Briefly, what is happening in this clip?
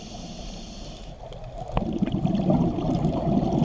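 Scuba diver breathing through a regulator underwater.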